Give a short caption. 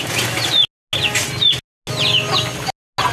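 Chickens clucking: many short, high, falling calls in quick succession.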